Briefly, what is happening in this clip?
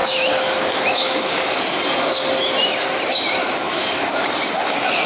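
Outdoor ambience full of small birds chirping constantly in the trees, over a faint steady background murmur.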